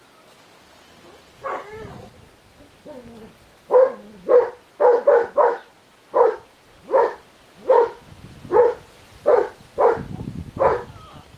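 Old English Sheepdog puppy barking: a single call about one and a half seconds in, then a run of about a dozen short, high yaps, nearly two a second.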